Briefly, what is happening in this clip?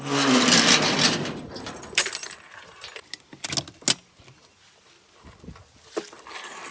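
Keys jangling and a steel gate's padlock being handled.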